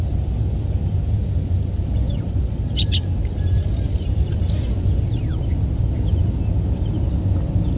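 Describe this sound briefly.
Outdoor ambience.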